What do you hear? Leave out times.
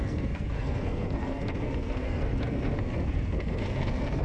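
Wind rushing over the camera microphone, mixed with the rattle and tyre noise of a Specialized Stumpjumper EVO mountain bike riding a dry dirt singletrack. It starts with scattered clicks and rattles.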